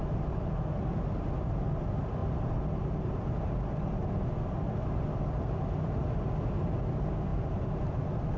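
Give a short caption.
Steady low drone of a car cruising at highway speed, heard from inside the cabin: engine and tyre road noise with no changes.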